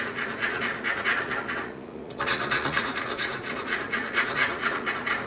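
Rapid back-and-forth scraping as the latex coating is scratched off a scratch-off lottery ticket lying on a wooden table, with a short pause about one and a half seconds in before the scratching resumes.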